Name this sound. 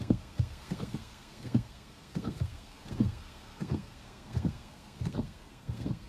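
windshield wiper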